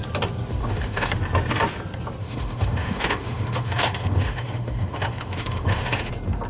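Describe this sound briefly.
Hydraulic floor jack being pumped to lift the front of a minivan.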